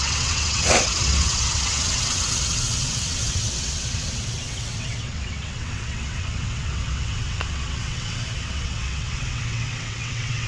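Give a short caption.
An engine running steadily throughout.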